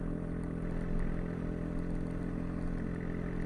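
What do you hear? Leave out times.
Snowbike (a dirt bike fitted with a rear track and front ski) engine running at a fairly steady speed while riding through snow.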